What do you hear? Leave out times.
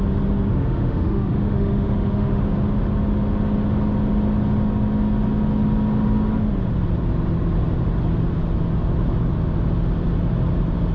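Cabin sound of a BMW 118i's 2.0-litre four-cylinder petrol engine under full throttle at about 185 km/h. The engine note climbs slowly.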